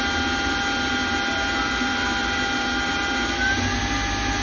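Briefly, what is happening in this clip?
Rexroth Indramat MHD093A-058-PG1-AA permanent-magnet servo motor running on test: a steady electrical whine and hum.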